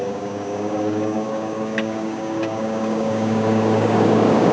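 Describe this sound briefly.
Saab 2000's two Rolls-Royce AE 2100 turboprop engines and propellers heard from the cockpit, spooling up for take-off.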